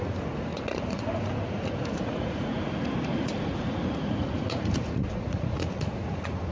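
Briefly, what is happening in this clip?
Stainless steel Jack Pyke Platinum bushcraft knife shaving curls off a stick of wood to make a feather stick: a dozen or so sharp, brief cutting strokes at irregular intervals.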